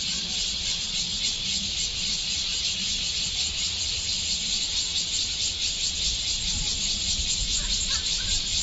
虎頭山環保公園, Taoyuan City - In the mountains of the park
In the mountains of the park, Traffic sound, Cicada sound, Dog